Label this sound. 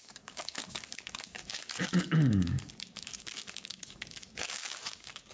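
booster pack wrapper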